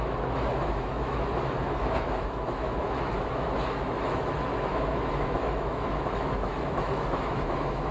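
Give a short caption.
Toronto subway train running through a tunnel: a steady rumble of wheels on rail.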